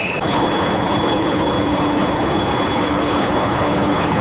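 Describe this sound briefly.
A JR East 701 series electric train running, heard from on board: a steady rumble of wheels and running gear with a steady low hum.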